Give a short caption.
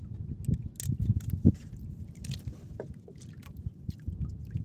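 Low, uneven rumble with frequent sharp clicks and scrapes throughout: handling noise from a hand-held camera aboard a small outrigger boat while handlines and bait tins are worked.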